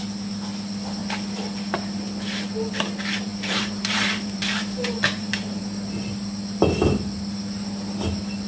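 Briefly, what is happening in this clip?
Steel trowel tapping and scraping on red clay bricks and wet mortar as bricks are set, in scattered short clicks and scrapes, over a steady high insect drone.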